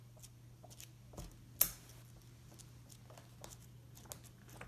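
Pages of a thick hardcover book being flipped one after another: soft papery ticks throughout, with one sharp page slap just under two seconds in.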